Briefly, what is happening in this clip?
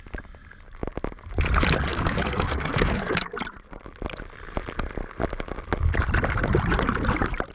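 Scuba diver breathing through a regulator, recorded underwater.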